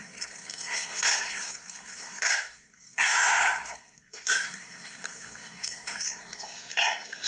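A person eating very spicy noodles: wet slurping and chewing, with short hissing breaths drawn through pursed lips against the burn, the loudest about three seconds in, and light clinks of a fork on the plate.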